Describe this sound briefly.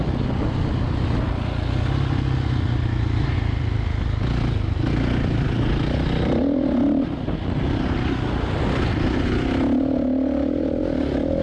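Kawasaki dirt bike engine running as it is ridden.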